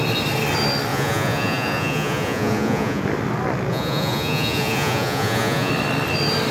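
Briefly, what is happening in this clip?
Motorbike engines and road noise heard from a moving motorbike.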